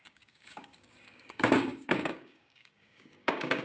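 Wood chips and offcuts clattering into the plastic bed of a toy dump truck: a loud burst about one and a half seconds in and a shorter one near the end.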